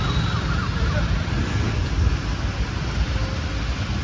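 Wind buffeting the phone's microphone: a steady, gusty low rumble.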